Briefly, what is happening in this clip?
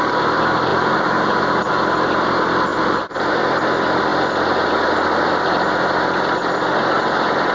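Engine of a mobile dimension sawmill running steadily.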